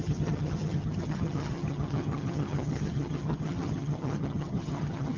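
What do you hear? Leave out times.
Engine of a motorized outrigger fishing boat running under way, loud and steady with a strong hum.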